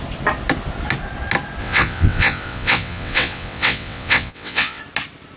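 Hand hammer striking bamboo railing posts: a run of about fifteen sharp knocks, roughly two a second, that stop about a second before the end.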